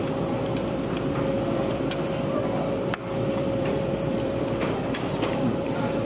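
Busy restaurant background noise: a steady murmur of voices over a constant hum, with scattered light clicks of tableware.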